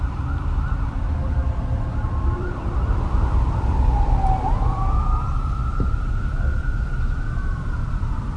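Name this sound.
siren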